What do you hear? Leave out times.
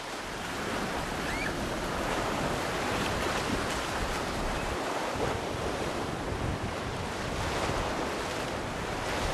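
Surf breaking and washing up a sandy beach, a steady rushing that swells and fades with each wave, with wind buffeting the microphone.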